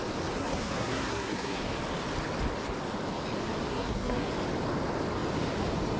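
Surf breaking and washing up over shallow sand and reef in a steady rush, with wind buffeting the microphone.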